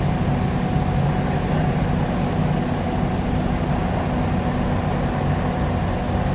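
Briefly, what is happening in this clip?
Steady low drone of idling engines with a constant hum.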